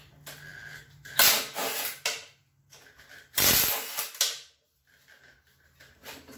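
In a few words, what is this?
power driver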